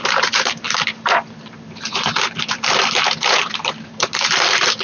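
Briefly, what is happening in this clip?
Packaging being handled and unwrapped.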